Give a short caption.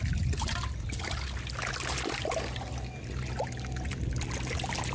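Catfish thrashing in shallow muddy water, making irregular splashes and slaps, with water trickling.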